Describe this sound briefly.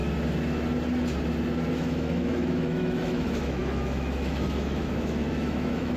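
Diesel engine of an Alexander Dennis Enviro 200 single-decker bus heard from inside the saloon as it accelerates.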